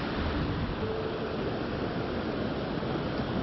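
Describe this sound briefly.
Waterfall.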